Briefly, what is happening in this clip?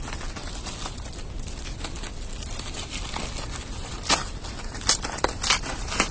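Thin plastic wrapper of an individually wrapped sanitary pad crinkling and tearing as it is opened and unfolded, with several sharper crackles along the way.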